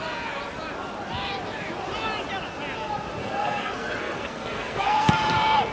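Football crowd on the terraces, many voices shouting and calling over each other. About five seconds in comes a sharp thud of the ball being kicked, with a loud held shout going up from the crowd on the kick.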